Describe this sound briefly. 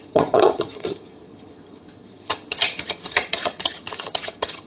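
Hand-shuffling a tarot deck.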